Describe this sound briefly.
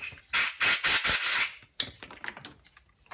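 Mill-drill running steadily with a whine and hum while drilling a handle held in the machine vise.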